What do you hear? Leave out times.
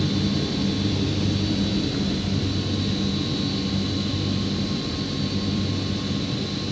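ABA three-layer blown film extrusion machine with a rotating die running: a steady machine hum and rush of air with a faint high whine.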